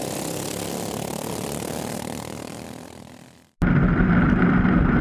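Racing ride-on lawnmower engines. First several mowers are heard running past at speed, the sound fading away just before three and a half seconds in. Then, after an abrupt cut, one mower's engine is heard loud and close, from on board, as a steady hum.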